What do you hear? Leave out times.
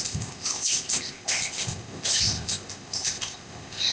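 A plastic catheter wrapper being pulled apart at its perforated seam, with irregular crinkling and clicking of the packaging. A steady low electrical hum sits underneath.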